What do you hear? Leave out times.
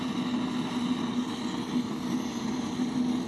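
Homemade propane gas forge's burner running steadily: a continuous rushing flame noise with a low, even hum beneath it.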